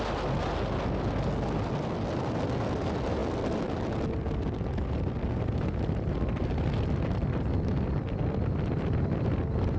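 Strong wind buffeting the camera microphone: a steady, heavy rumble of noise with small gusts, with a slight change in the noise just after the start.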